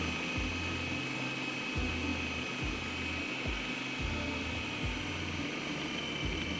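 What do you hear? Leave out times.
Electric food processor motor running with a steady whine, kneading flour, salt and water into a stiff dough.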